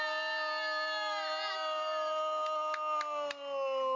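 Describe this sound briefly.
A man's long, unbroken goal cry in Portuguese football commentary, a single held "gooool" that slowly sinks in pitch as his breath runs out, celebrating a goal just scored.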